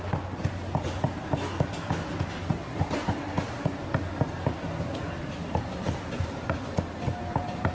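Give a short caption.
Cleaver chopping fried chicken on a wooden chopping block.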